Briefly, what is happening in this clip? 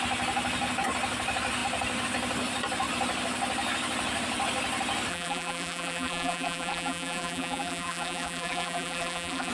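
Engine-driven homemade band sawmill running steadily as teak boards are fed through the blade, with a constant engine rumble and a rapid pulse.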